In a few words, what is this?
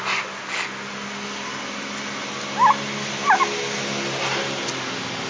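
kitten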